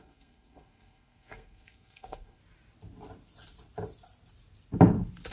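Sliced onion being pulled apart and dropped into a slow-cooker crock over mushrooms and meat. Faint scattered soft rustles and taps, with one louder rustle or bump about four and a half seconds in.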